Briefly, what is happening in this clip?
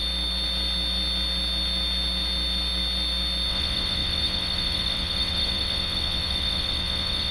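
Steady electrical mains hum on the audio line, with a thin, high, constant whine above it. It never changes and has no speech or other events.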